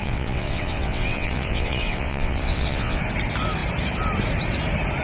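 Birds giving short, scattered chirps and whistles over a steady low rumble.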